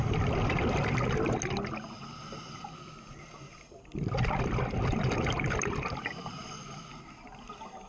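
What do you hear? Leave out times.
Scuba diver breathing underwater through a regulator.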